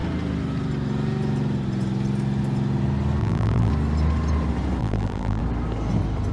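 Tank engine running steadily, its pitch dipping slightly in the first second; it cuts off suddenly at the end.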